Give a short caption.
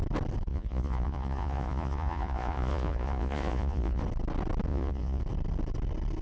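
Loud, steady rumble of a car at speed heard from inside the cabin as it runs off the road onto rough dirt, jolting.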